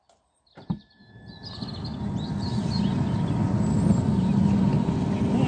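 Ride-on garden miniature railway train pulling away: after a click about half a second in, the rumble and fast clatter of its wheels on the rails builds over a couple of seconds and then runs on steadily.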